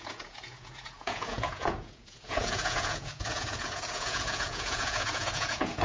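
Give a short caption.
Gloved hand scrubbing a gritty paste over a rusty steel trowel blade in a plastic tray.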